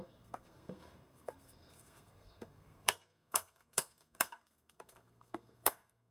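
Small 1095 carbon-steel chopper blade chopping into the end of a rosewood board. After a few light taps, about seven sharp, hard strikes come roughly two a second, starting about three seconds in.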